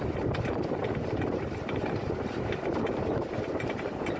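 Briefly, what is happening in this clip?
Wind rushing over the microphone from an open-sided electric cart moving along a concrete causeway, with the rumble of its tyres and small rattles and knocks from the cart.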